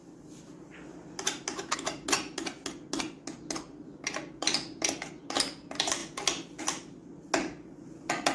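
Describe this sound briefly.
A hand playing a sound collage of folded paper fans, glass gems and wooden craft sticks: fast runs of dense clicking and tapping.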